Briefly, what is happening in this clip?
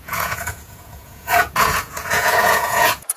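Hand scraping on a skateboard deck.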